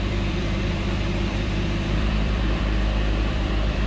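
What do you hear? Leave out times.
Turbocharged Toyota 1HZ straight-six diesel running on a chassis dyno, heard from inside the cab on a very lean tune. It revs up in three quick rises, holds a steady note.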